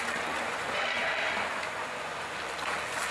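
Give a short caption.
Tracked excavator's diesel engine running steadily while its demolition jaws break up a concrete and brick building.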